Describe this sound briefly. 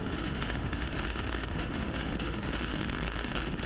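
Steady wind rush and buffeting on the microphone of a camera moving fast down a mountain road, a constant low noise without any clear change.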